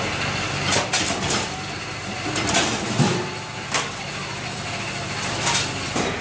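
Steady hum of workshop machinery with scattered sharp metallic clanks and scrapes from a stack of aluminium sheet discs being rolled and handled.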